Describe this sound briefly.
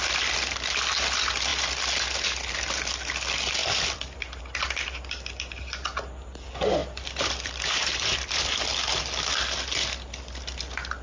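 Clear plastic bag holding small plastic toy kitchen pieces, crinkling as it is handled.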